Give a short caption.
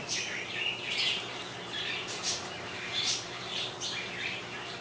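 Bird chirping in short, irregular calls over a steady low hum.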